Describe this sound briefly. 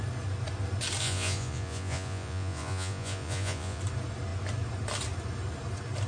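Cabbage leaves dropped and pressed into a stainless steel steamer basket: scattered light rustles, scrapes and small metallic clinks of the basket, over a steady low hum.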